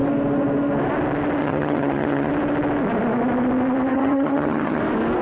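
Several 1600 cc autocross buggies hold their engines at high revs on the start line. About three seconds in they launch: the engine note dips sharply, then climbs again as they pull away.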